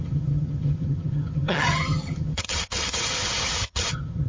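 A short cough, then about a second and a half of TV static hiss from a glitch transition effect, broken by brief dropouts and cutting off suddenly.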